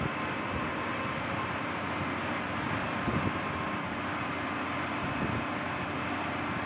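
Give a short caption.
Heavy road-construction machinery running steadily under load.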